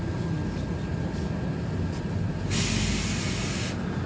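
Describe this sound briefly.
Inside a LiAZ-5292.21 city bus under way: the steady drone of its diesel engine and road rumble.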